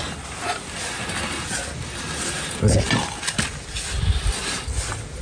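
Hand work on metal buggy parts: scattered clinks and knocks of tools and fittings, loudest about three seconds in, with a few dull thuds after.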